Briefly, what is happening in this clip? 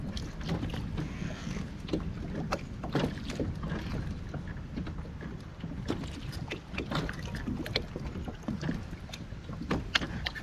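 Wind buffeting the microphone and small waves slapping against a kayak hull, with scattered short clicks and knocks throughout.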